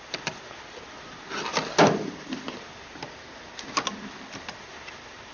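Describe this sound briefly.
Machinist's tool chest drawers being slid shut and open, with small clicks and clinks of tools handled in them.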